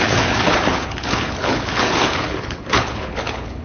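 A plastic zip-top bag crinkling and rustling as it is shaken and kneaded by hand to mix shredded cheese into a chicken filling, with a few sharper crackles, getting quieter toward the end.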